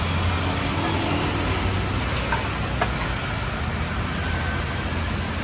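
Steady street traffic noise with a low engine hum that eases after about a second, and a couple of light clinks of a spoon against tins near the middle.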